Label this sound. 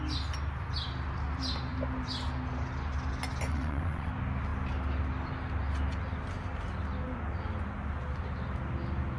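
bird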